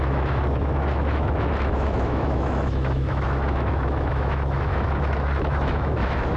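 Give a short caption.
Suzuki Hayabusa's inline-four engine running steadily while riding at road speed, under heavy wind rushing over the microphone.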